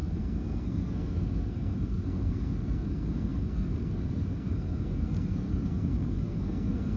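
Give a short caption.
Cabin noise inside a Boeing 737 landing: the steady low rumble of its jet engines and airflow.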